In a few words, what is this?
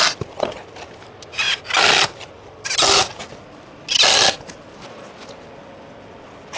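power drill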